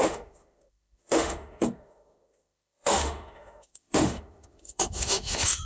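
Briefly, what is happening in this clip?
Hand work on wood.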